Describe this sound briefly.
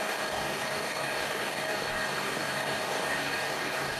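Steady engine and cabin noise of the aircraft carrying the camera, with several constant whining tones over a drone.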